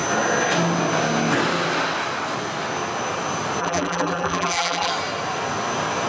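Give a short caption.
Steady whirring machinery noise in a workshop.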